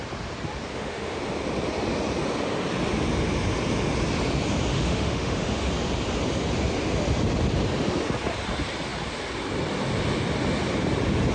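Steady rushing of water jetting from a dam outlet and crashing into the river in the canyon below, mixed with wind buffeting the microphone.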